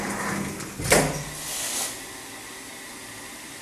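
Automatic sliding door of a small hydraulic passenger elevator closing: a low steady hum from the door operator for about a second, ending in a single sharp knock as the door shuts, followed by a short hiss.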